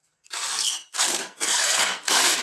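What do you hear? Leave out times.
Cordless drill drilling and screwing through white melamine board into solid pine. It runs in clusters of short trigger bursts.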